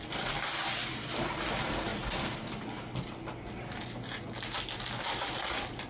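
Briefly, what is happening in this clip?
Bowman baseball card-pack wrappers crinkling and tearing open and the cards being handled by gloved hands, in several bursts of crackling rustle. A faint steady low hum runs underneath.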